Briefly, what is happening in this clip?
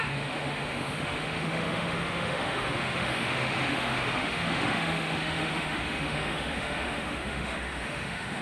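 A MAN heavy-haul truck with a low-loader passes slowly, its diesel engine running steadily and growing a little louder as it draws level.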